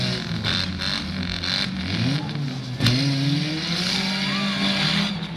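Demolition derby cars' engines running and revving in rising and falling pitch, with a single sharp bang about two and a half seconds in.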